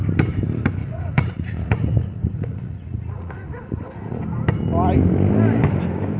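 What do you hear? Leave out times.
Basketball dribbled and bouncing on an outdoor asphalt court during one-on-one play: many short sharp knocks at an uneven pace.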